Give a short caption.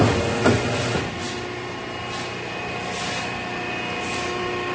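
HCC 150A metal-chip briquetting machine running: a steady mechanical hum with several whining tones.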